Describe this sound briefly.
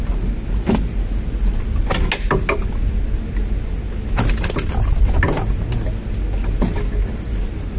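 Scattered knocks and clatters on a wooden boat as a hooked mangrove jack is brought aboard and handled.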